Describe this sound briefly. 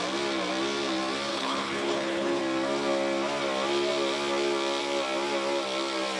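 Chevrolet pickup pulling truck's engine at full throttle, dragging a weight sled, held at high revs with the pitch wavering slightly.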